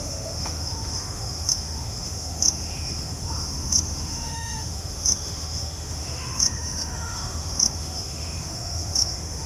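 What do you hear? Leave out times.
Outdoor insect chorus.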